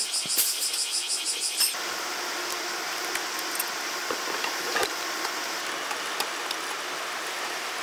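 Construction machinery engine running steadily, with scattered knocks and clicks. The sound changes abruptly a little over one and a half seconds in.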